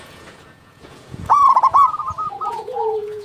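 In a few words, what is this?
zebra dove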